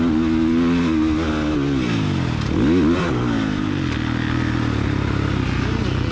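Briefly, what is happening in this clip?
450cc four-stroke motocross bike engine being ridden hard, revs climbing and falling with each throttle change.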